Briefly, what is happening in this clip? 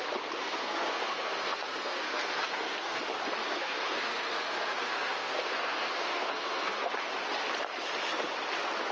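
Shallow stream running over rocks: a steady, unbroken wash of water.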